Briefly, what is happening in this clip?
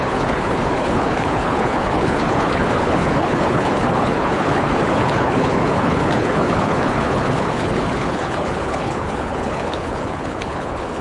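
Steady rain falling on the leaves of a tree: an even hiss with scattered crisp drop taps.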